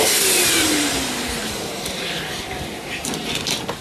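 Electric balloon pump blowing air into a large balloon: a sudden rush of air with a whine that falls in pitch and fades over about two seconds, leaving a quieter hiss.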